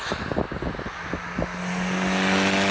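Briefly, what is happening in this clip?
Turbocharged Ford Focus engine accelerating.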